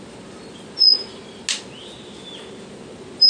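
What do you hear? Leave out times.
African grey parrot vocalizing in a string of short sounds.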